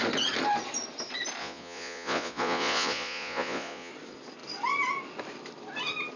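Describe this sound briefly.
A wooden cupboard door is opened and a box of cat treats is taken out and handled: clicks, knocks and rustling.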